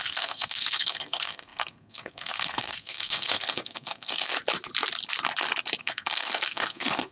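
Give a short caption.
Foil trading-card pack wrapper crinkling and tearing in quick, irregular rustles as it is opened and the cards are slid out.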